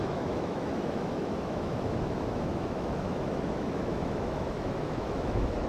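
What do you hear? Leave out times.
Steady rush of river water flowing over a rapid, with wind buffeting the microphone.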